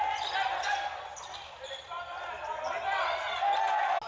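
Live basketball game in a large, echoing gymnasium: the ball bouncing on the hardwood court under a steady din of crowd voices, swelling loudest near the end.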